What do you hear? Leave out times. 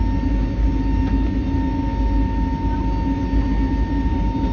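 Airbus A320neo cabin noise: a steady low rumble of the engines and airflow.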